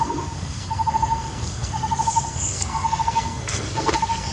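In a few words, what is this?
animal call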